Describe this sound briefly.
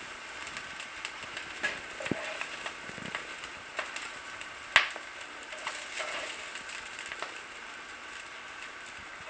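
Chickpea and potato patties sizzling as they shallow-fry in oil in a frying pan, with a steady hiss. A spatula clicks and scrapes against the pan now and then as the patties are turned and lifted out.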